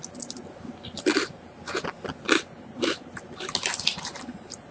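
A person chewing a crunchy Japanese senbei rice cracker topped with furikake and nori: a string of short, faint, irregular crunches.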